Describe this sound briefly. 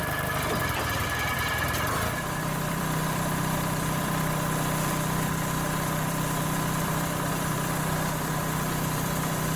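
The engine of an old Unit crawler crane running steadily as the crane works.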